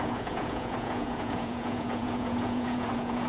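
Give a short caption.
Electrolux LFE10 front-load washing machine running its wash cycle: the inverter motor turns the drum with a steady low hum, with a few light clicks over it.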